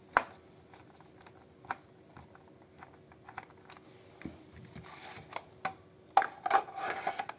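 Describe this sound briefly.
Plastic prop gun parts being handled and taken apart: scattered clicks and knocks, with a few louder bursts of rattling and clattering as shell pieces are pulled off, slid together and set down.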